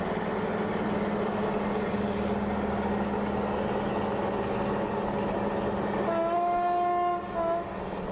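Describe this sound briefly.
Thai railway diesel locomotive 4120, an Alsthom AHK-class engine that the railfan takes for a Caterpillar-engined unit, pulls its train out with a steady low engine drone.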